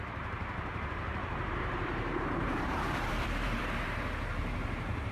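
A car passing close by: its road and engine noise swells to a peak about three seconds in and then fades, over a steady low rumble of traffic.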